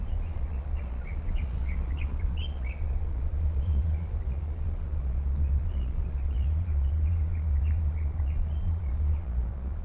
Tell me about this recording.
Walk in the park, Traffic noise is very noticeable Park, birds sound